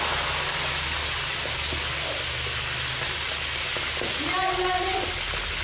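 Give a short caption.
Whole frogs sizzling steadily in hot oil in a large wok, stirred and turned with a metal spatula.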